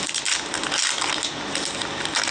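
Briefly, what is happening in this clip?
A foil booster-pack wrapper being torn open and crinkled by hand, with irregular crackling throughout.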